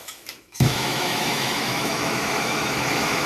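MAPP gas hand torch lighting with a sudden pop about half a second in, then the steady hiss of its burning flame.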